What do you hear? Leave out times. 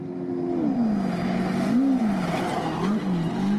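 Off-road race buggy's engine approaching at speed over a dirt road, growing steadily louder.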